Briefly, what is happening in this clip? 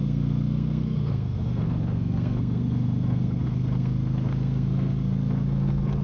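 Harley-Davidson Tri Glide trike's air-cooled V-twin engine running under way.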